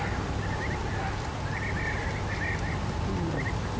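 Birds chirping in short, scattered bursts of high twittering calls, with a low, falling hum near the end.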